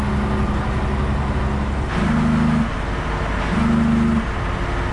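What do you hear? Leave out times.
Kenworth K200 cabover's Cummins diesel engine running at cruise, heard inside the cab over tyre and road noise.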